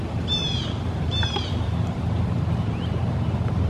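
A hawk calling twice, two short downslurred calls under a second apart, over a steady low hum.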